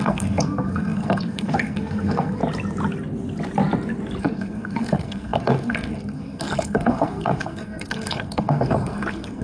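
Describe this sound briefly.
Wooden spoon stirring soapy water in a plastic tub: sloshing and small splashes, with the spoon clicking against the tub.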